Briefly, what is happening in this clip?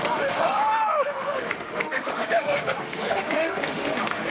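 Footsteps of a large pack of runners on tarmac, a dense run of footfalls going past as the field sets off from a mass start, with voices of runners and spectators talking and shouting throughout.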